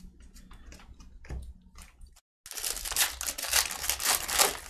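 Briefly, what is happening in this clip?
Foil trading-card pack wrapper crinkling as it is handled and opened.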